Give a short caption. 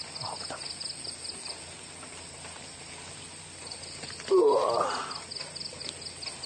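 Night insects: a steady high-pitched drone with repeated rapid chirping trills.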